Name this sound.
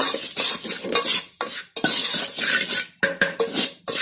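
ladle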